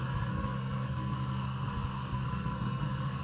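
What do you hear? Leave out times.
Engine-driven pressure washer running steadily.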